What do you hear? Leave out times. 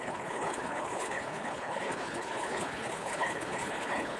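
A pair of ALCO RS3 diesel locomotives standing with their engines idling, a loud, steady diesel running sound.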